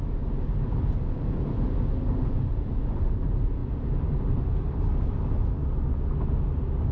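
Steady road and tyre noise heard inside the cabin of a Tesla Model 3 driving at speed.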